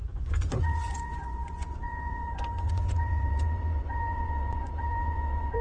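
Car sounds: keys jangling with clicks about half a second in, a car engine running low, and a car's high warning chime sounding steadily with short breaks. A lower beeping tone joins near the end.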